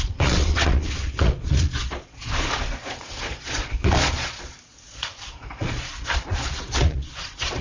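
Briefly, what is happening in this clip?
Hand in a plastic glove kneading raw minced meat for kebab in a plastic bowl: irregular squelching and rubbing, broken by a few louder thumps.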